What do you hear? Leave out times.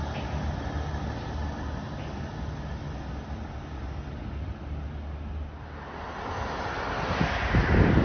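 V/Line VLocity diesel multiple unit running along the line: a steady diesel engine hum over wheel and rail noise.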